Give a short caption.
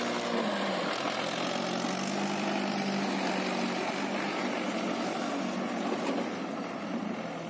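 Mahindra 575 DI tractor's four-cylinder diesel engine running under load as it pulls a trolley heaped with soil.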